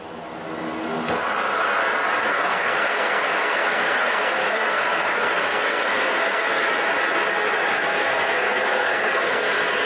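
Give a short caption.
Canister vacuum cleaner switched on.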